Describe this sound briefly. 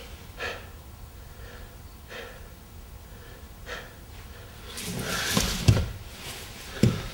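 A dancer's body, gloves and shoes, weighted with lead, knocking, scuffing and sliding on the floor as he crawls and rolls.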